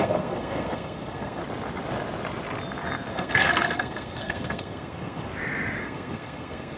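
Pomegranate seeds poured into a large aluminium pot of cut fruit, pattering in a brief burst of clicks about three and a half seconds in, over a steady background rumble.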